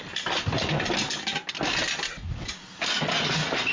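Steel engine hoist rattling and clanking as it is handled, in about four rough bursts of metal-on-metal clatter and scraping.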